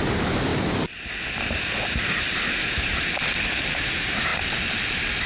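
Steady roar of a waterfall swollen with flood water. About a second in it cuts to a quieter steady rush with a few faint clicks.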